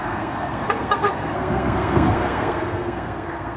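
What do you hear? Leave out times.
Steady motorway traffic noise from cars and lorries passing below.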